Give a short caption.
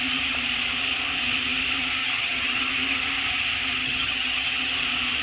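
Steady forest background: an even, high-pitched hiss with a faint low hum beneath it, unchanging throughout.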